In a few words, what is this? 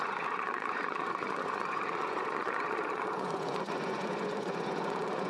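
machine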